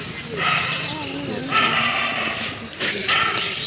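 People's voices talking quietly, the words unclear.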